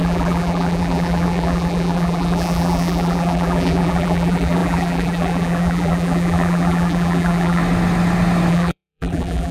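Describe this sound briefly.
Schwing S 65 SX truck-mounted concrete pump running steadily.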